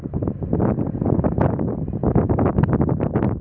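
Wind buffeting the microphone: an uneven, gusty rumble that rises and falls throughout.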